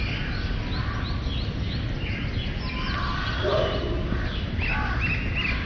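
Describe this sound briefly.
Many birds calling at once, a dense chorus of short, quick chirps, over a steady low background rumble.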